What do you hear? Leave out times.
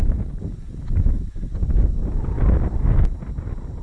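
Wind buffeting a body-worn camera's microphone as a low rumble, with irregular footsteps and knocks on the riveted steel girder of an old railway bridge.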